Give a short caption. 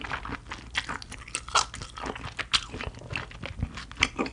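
Close-miked chewing and crunching, a person eating a meal of roasted beef bone marrow with steak and garlic bread, with many short crunches and bites following closely on one another.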